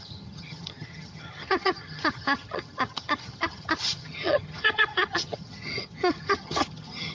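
A person laughing in runs of short giggles, starting about one and a half seconds in and going on until shortly before the end.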